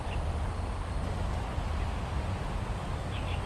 太湖, Kinmen County - At the lake
At the lake, Birds singing, Wind, In the woods
Zoom H2n MS+XY
福建省, Mainland - Taiwan Border, November 2014